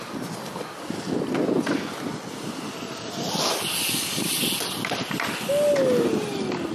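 BMX bike tyres rolling on a concrete skatepark with a steady rumble and scattered clicks from the bike. About four and a half seconds in come a few sharp knocks as the bike lands, then a short falling squeal.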